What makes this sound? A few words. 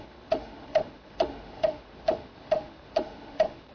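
clock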